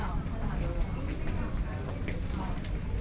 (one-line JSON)
{"title": "Mackay Memorial Hospital, Taipei City - Collar counter drugs", "date": "2014-01-20 17:09:00", "description": "In the hospital, Collar counter drugs, Binaural recordings, Zoom H4n+ Soundman OKM II", "latitude": "25.06", "longitude": "121.52", "timezone": "Asia/Taipei"}